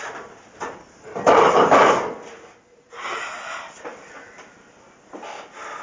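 Two loud metallic clanks about half a second apart, from a loaded barbell and its iron plates knocking against the rack, with smaller knocks and shuffling before and after.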